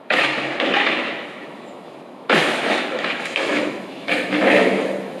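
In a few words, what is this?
demolition debris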